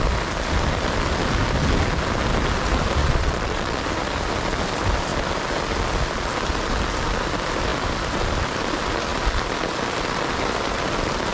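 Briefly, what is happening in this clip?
Heavy rain falling steadily on a rice paddy and marshy standing water, a dense even hiss of drops.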